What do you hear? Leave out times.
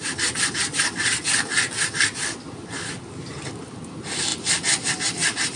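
Sandpaper rubbing by hand along a forest red gum didgeridoo.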